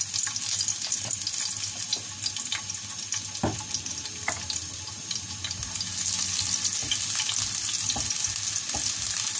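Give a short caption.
Chopped garlic sizzling and crackling in hot cooking oil in a metal frying pan.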